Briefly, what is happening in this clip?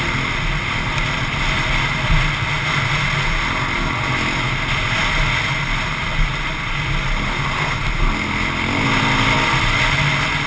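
Dirt bike engine running hard and changing pitch as the throttle rises and falls, with wind rushing over the microphone.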